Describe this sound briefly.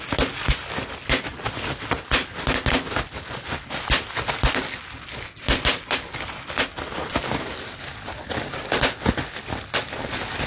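Plastic bubble wrap being popped by hand.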